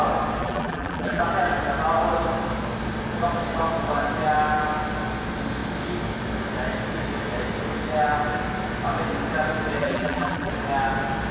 Kaohsiung Station - Station broadcast messages
Standing beside the air conditioning cooling tank, at night, Station broadcast messages, Sony ECM-MS907, Sony Hi-MD MZ-RH1
高雄市 (Kaohsiung City), 中華民國, 29 March, ~23:00